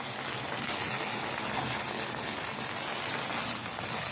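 Cooking liquid bubbling in a pan of meat and tomatoes on a gas stove: a steady faint hiss with small scattered pops.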